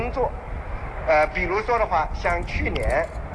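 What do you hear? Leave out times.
Speech from an AM radio broadcast picked up by a crystal radio and heard through its earbud: thin and muffled, with nothing above the upper mids, over a steady hiss. A few small clicks from snap-together circuit pieces being handled.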